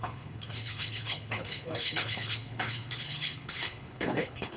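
Rapid metallic clinking and scraping of butcher's steel blades, then a couple of dull knocks of meat and tools on the wooden chopping block near the end, over a steady low hum.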